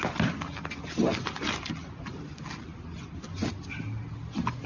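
Two people grappling on asphalt: one sharp thud about half a second in, then scattered scuffing and rustling of bodies and clothing, with a few short grunts.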